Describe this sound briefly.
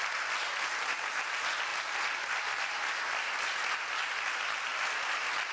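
Audience applauding steadily.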